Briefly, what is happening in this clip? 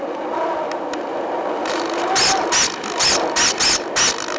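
Onboard audio of an FPV model plane in flight: a steady rush of motor and air noise broken by many short crackling bursts.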